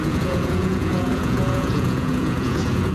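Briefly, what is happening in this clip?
Hot rod coupe's engine idling with a deep, steady exhaust note as the car creeps slowly past.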